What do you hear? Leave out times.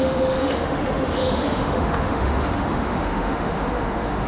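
Airbus A320neo jetliner passing overhead on descent, its Pratt & Whitney PW1100G geared turbofans giving a steady rush with a humming tone that slowly falls in pitch. Small birds chirp now and then.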